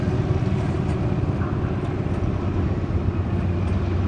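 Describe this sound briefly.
A small vehicle's engine running at a low, even speed as the vehicle rolls slowly along, giving a constant low hum.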